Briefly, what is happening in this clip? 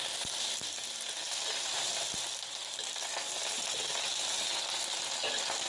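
Leafy greens sizzling loudly in a hot wok as they are stir-fried, a steady hiss with occasional clicks and scrapes of a metal spatula against the wok.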